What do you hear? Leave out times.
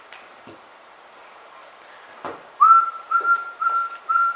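A man whistling a short tune of about a dozen clear notes that step up and down, with sharp clicks and clacks from jumper-cable clamps being handled on the bench.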